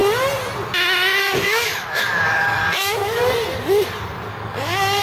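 1:8 scale nitro buggy's small two-stroke glow engine buzzing at high revs, its pitch rising and falling again and again as the throttle is blipped and released. Its loudness peaks once, about four seconds in.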